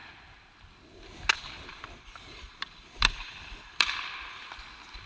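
Ice hockey play heard up close: four sharp cracks of sticks and puck on the ice, the loudest about three seconds in, over the hiss of skate blades on ice, with a longer scraping hiss right after the last crack.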